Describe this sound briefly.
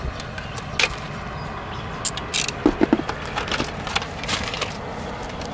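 Handling clicks and knocks.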